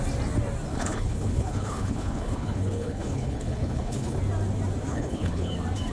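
Street-market background: indistinct voices over a steady low rumble, with meat sizzling on the grill and a sharp click about a second in.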